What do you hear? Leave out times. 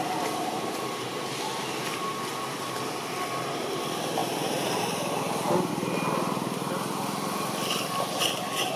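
Steady outdoor background din with a few faint distant calls.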